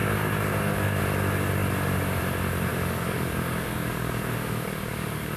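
ASC T-128 electromechanical warning siren winding down after its alert, its head no longer turning. A faint low hum of several pitches sinks slowly and fades.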